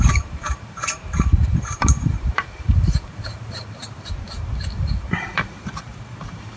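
Steel nuts and washers being unscrewed by hand from threaded anchor bolts and set on the wooden sill plate: faint scattered clicks and scraping, with a sharper click about two and a half seconds in and another about five and a half seconds in.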